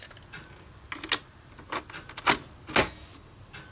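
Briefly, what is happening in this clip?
Nespresso capsule coffee machine: a series of clicks and taps as it is loaded and its buttons are pressed.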